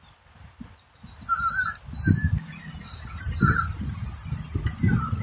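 Crows cawing several times in the second half, over a low rumble that grows louder from about one and a half seconds in.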